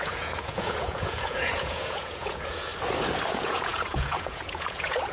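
Lake water sloshing and lapping against a fabric retention sling as it is lowered into the water and a large catfish is released from it, with scattered small splashes and taps.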